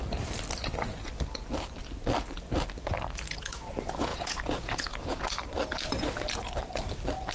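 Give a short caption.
A person chewing a mouthful of rice and omelette eaten by hand, with irregular small clicks and smacks of the mouth, and fingers mixing food on a steel plate.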